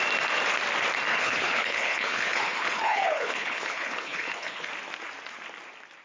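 Audience applauding with a whistle over it, the applause fading out near the end.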